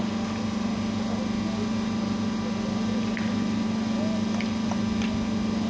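Steady low machine hum, with faint voices and a few light clicks.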